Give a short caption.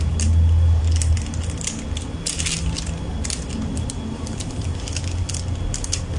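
Pencil tracing firmly over lines on tracing paper laid on carbon paper: irregular short scratchy strokes, with a few low bumps.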